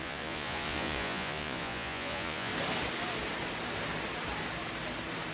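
Sea waves breaking and washing against shore rocks: a steady rush of surf that swells a little about half a second in and again around two and a half seconds in.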